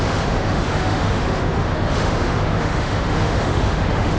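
Steady wind rumble on the microphone mixed with water and boat noise, heard from a boat out on the open water.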